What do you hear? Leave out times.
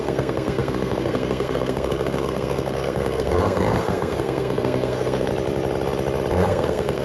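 Echo CS-345 two-stroke chainsaw cutting into wood.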